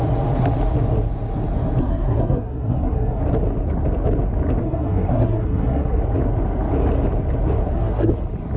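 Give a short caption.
Steady, loud rush of wind buffeting the microphone of an action camera on a racing bicycle moving at 20 to 30-odd mph.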